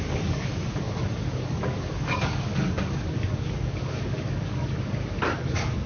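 Steady low mechanical hum with a few light clicks and knocks.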